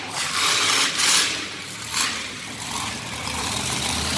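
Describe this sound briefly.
Monster truck engine running loud and deep.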